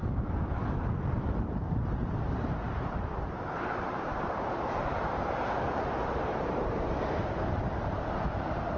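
Heavy trucks and cars driving past on a dual carriageway, a steady rush of tyre and engine noise, with wind rumbling on the microphone. The road noise grows from about three and a half seconds in as a truck comes close and passes beneath.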